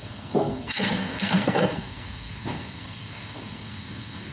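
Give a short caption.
Pneumatic strikers hammering the ceramic casting shell on a bronze-cast rock, chipping it away at random.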